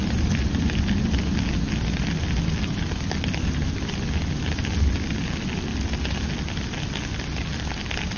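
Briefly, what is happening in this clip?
Steady rain pattering into a puddle and onto wet gravel: a dense hiss of small drop ticks.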